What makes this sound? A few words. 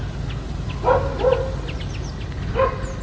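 dog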